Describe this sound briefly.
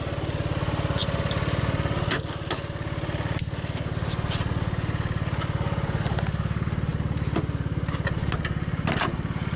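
Items being handled and moved about in a dumpster.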